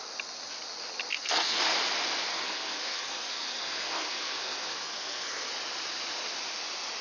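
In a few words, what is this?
hose nozzle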